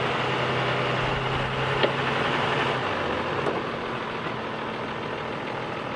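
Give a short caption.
New Holland tractor engine working its front loader, running steadily and pulling harder in two spells as it lifts and carries soil, over continuous machinery noise.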